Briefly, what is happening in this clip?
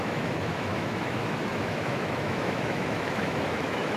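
Shallow river running over rocks and small rapids: a steady rush of water.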